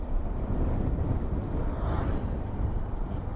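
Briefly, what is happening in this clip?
Road vehicle on the move: a steady rumble of engine, tyre and wind noise.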